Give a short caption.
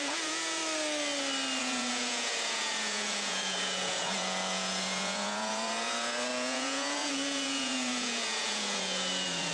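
Suzuki GSX-R750's inline-four through a Yoshimura R-11 slip-on exhaust, heard on board at speed: the revs rise and fall over and over as the bike drives out of corners and slows into them.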